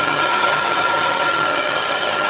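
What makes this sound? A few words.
meat grinder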